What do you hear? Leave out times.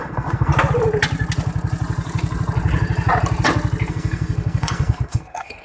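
Small motorcycle engine running steadily under way.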